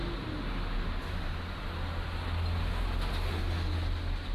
桃米里, Puli Township - At the junction
At the junction, Traffic Sound, Birdsong